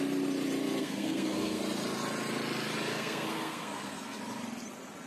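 Small motor scooter engine running at low speed, a steady hum that slowly fades.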